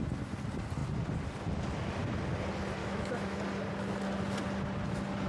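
Wind buffeting the microphone outdoors: a low rumble with hiss. A steady low hum joins about halfway through.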